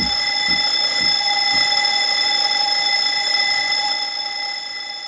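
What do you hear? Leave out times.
A steady, high ringing tone with several overtones that holds level, sags slightly.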